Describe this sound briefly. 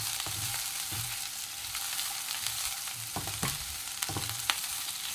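Carrot, capsicum and bean strips sizzling in hot oil in a non-stick kadai while a spatula stirs them.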